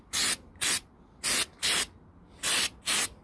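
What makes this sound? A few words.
spray can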